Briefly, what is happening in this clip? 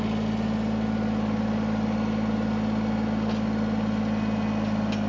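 An engine running steadily at an unchanging speed, a constant low hum that neither rises nor falls.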